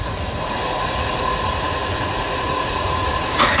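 Electric pottery wheel's motor running with a faint steady hum made of several thin tones. A short sharp click comes near the end.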